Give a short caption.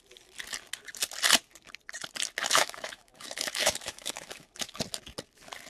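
Foil trading-card pack wrappers crinkling and crumpling in the hands as packs are torn open, in irregular bursts.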